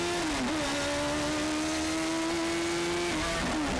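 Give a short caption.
Open-cockpit sports-prototype race car's engine heard from on board under hard acceleration. Its pitch climbs and drops sharply over and over as it changes gear and slows for bends, with quick up-and-down rev blips on the downshifts, over a steady rush of wind. Very loud throughout.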